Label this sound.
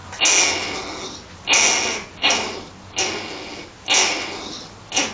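ground cuscus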